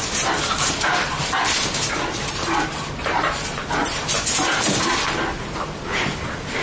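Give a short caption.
Two dogs play-fighting, a miniature bull terrier and a smaller dog, with short dog noises and scuffling in quick irregular bursts.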